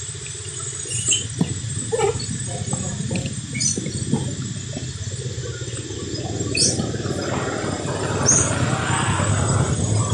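Short, scattered high chirps and squeaks of small animals over a low steady rumble, with a soft rustling noise growing near the end.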